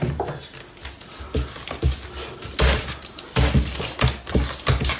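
Hands working a lump of msemen dough on a tray, pinching it into portions: a run of irregular soft thumps and knocks of dough and hand against the tray, the loudest nearly three seconds in.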